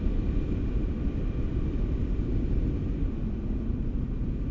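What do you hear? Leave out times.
Wind noise from the airflow of paraglider flight buffeting a pole-mounted camera's microphone: a steady low rumble.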